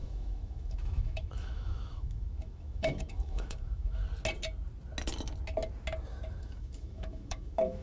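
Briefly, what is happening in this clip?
Hand tools (pliers and a small screwdriver) clinking and scraping on a rusted drum-brake shoe and its parking-brake lever as the tight lever is pried and worked free of the parking-brake cable. Irregular sharp metallic clinks.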